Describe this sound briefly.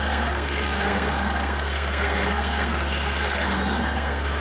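Hydraulic stump drill on a mini excavator, running against a steady diesel engine drone.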